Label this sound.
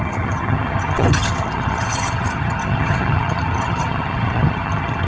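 car door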